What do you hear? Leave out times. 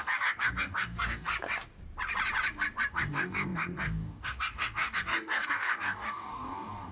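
Javan mynas giving a harsh, rapid chatter.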